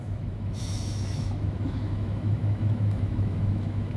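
A short breathy snort of laughter through the nose about a second in, over a steady low hum.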